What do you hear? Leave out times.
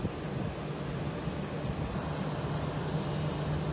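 Jet airliner engines running out on the airfield: a steady rushing noise.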